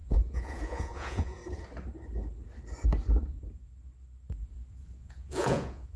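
Handling noises from a clear plastic tube being touched and moved in its plastic holders: a knock, a stretch of rustling and scraping, then a pair of hollow thumps about three seconds in, which are the loudest, and a short swish near the end.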